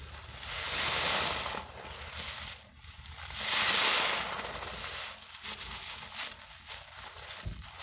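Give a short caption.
Soapy foam sponges squeezed in thick lather.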